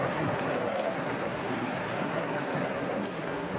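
Large audience laughing and clapping, a steady dense wash of many hands and voices that eases off slightly near the end.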